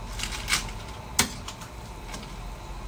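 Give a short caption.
Metal spatula clinking and scraping against a wok as vegetables and bihon noodles are tossed together, with irregular sharp clinks over a steady low hum.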